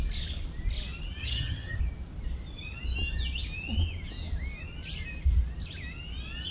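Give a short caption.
Songbirds chirping and whistling: many short, rising notes repeated constantly, several calls overlapping.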